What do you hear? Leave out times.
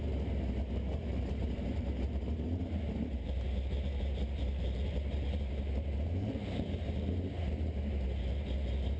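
Chevrolet Caravan drag car's engine heard from inside the cockpit.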